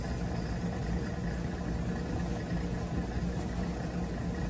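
Steady hum of a Landis outsole stitching machine's electric motor running idle.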